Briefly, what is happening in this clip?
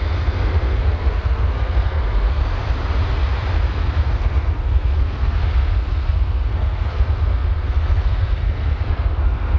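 Boeing C-17 Globemaster III's four turbofan engines spooling up to high thrust.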